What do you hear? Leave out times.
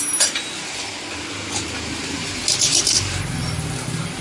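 Pliers clinking and clicking against a motorcycle's metal fuel tap as it is turned off by hand, its knob missing.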